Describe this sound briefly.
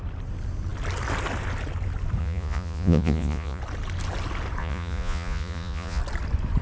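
Wind rumbling on the microphone, with small waves washing against the rocks.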